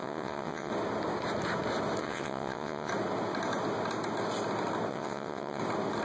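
Steady hiss with scattered faint, irregular clicks of laptop keys being pressed.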